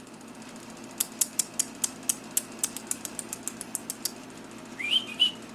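Yorkshire terrier puppy's claws clicking quickly and unevenly on a tile floor for about three seconds. Near the end comes a short, rising puppy squeak.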